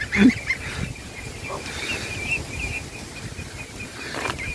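Young geese: one short honk right at the start, then only faint high peeping over a low background rumble, with a single knock near the end.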